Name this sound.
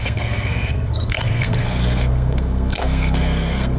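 film camera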